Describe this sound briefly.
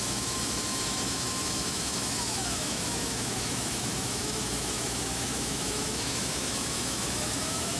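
Repair robot's grinder running continuously during an intermediate grinding pass on an OSB press: a loud steady noise over a low hum.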